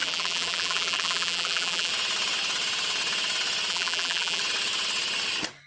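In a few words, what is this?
impact wrench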